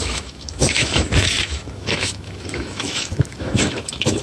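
Irregular rustling and crunching, like footsteps and handling on dry grass; no engine is running.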